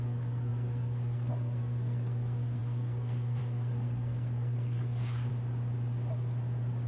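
A steady low hum with a few faint, brief rustles.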